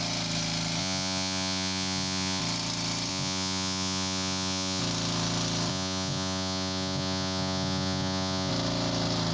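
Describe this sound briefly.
A 3.5 hp lawnmower engine driving a permanent-magnet alternator, running at a steady speed.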